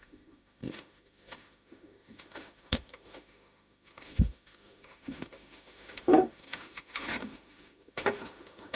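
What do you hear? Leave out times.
Hands lashing bamboo poles together with a thin green strip: irregular rustling and scraping as the strip is pulled and wound, with a few sharp knocks of bamboo.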